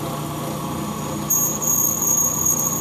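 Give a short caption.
Clicks and knocks of tools being handled, with a loud clunk.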